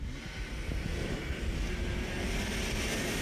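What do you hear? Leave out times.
Two-cylinder 500cc Rotax two-stroke engine of a 1979 Ski-Doo Everest 500 snowmobile revving up and down as the sled is ridden off and back, growing louder and fainter as it goes.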